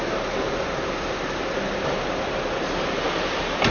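Steady background hiss of an underground car park, with a car's rear door shutting once with a short thud near the end.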